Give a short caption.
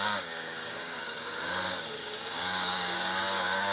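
Small 50cc two-stroke minimoto (pocket bike) engines racing. Their pitch climbs and falls again and again as the bikes accelerate out of corners and lift off for the next ones.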